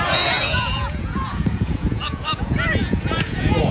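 Scattered shouts and calls from children and adults around a football pitch, over a steady low rumble, with one sharp knock about a second in.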